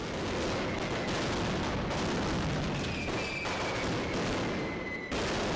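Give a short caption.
Mascletà firecracker barrage.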